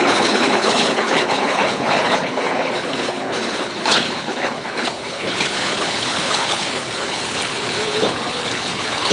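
A large steel pan of thick, spicy tteokbokki sauce simmering and bubbling, with a sharp click about three and a half seconds in. Near the end, broth is poured from a pot into a steel tray of fish-cake skewers.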